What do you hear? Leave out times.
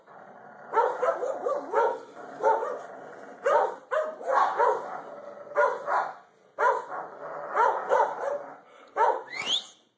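Kenneled dogs barking over and over at irregular intervals.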